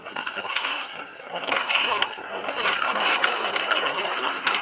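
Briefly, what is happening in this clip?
Marin X-Trail 6.7 mountain bike running fast down a rough, stony dirt trail: tyres crunching over loose stones and the bike and camera clattering over the bumps, the rolling noise surging and dropping with the terrain.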